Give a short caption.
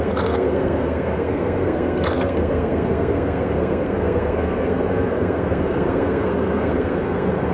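Distant rumble of Norfolk Southern diesel freight locomotives running steadily as the train rolls across the bridge.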